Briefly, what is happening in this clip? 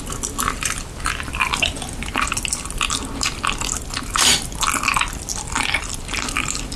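Close-miked chewing of fried tteok (deep-fried Korean rice cakes): a steady run of small crunching clicks.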